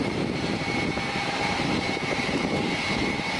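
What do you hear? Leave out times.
Jet aircraft engines running at an airport: a steady high turbine whine over a rumble that rises and falls.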